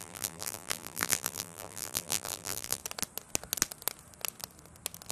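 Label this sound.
siren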